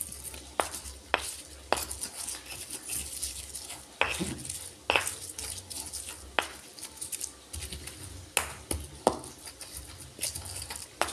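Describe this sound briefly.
Stone pestle (ulekan) crushing and grinding chilies and garlic in a stone mortar (cobek): irregular knocks of stone on stone, with scraping and grinding between them.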